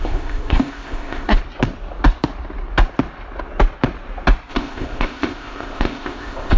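Fireworks display: a fast, irregular series of sharp bangs, about two to three a second, over a steady low rumble.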